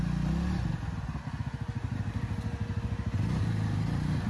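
Motorcycle engine running at low revs under throttle. It pulls harder near the start, eases off around the middle and picks up again near the end.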